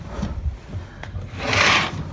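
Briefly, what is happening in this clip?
Handling noise: rubs and knocks as the phone camera and a cardboard package are moved about.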